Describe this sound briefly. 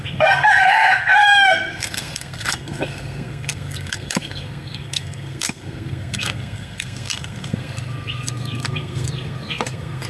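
Cleaver chopping through a whole fish on a wooden chopping board.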